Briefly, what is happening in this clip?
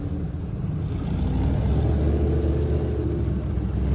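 Loud engine running and revving.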